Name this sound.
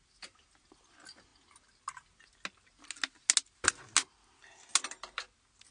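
moka pot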